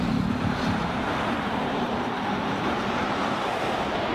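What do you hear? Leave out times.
A car engine running with a steady low hum.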